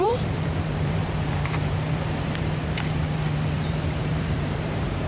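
A brief cry with a clear, rising pitch at the very start, then faint steady background with a low hum.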